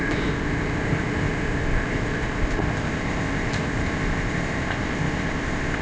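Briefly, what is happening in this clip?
Steady electrical hum made of several held tones over a faint hiss.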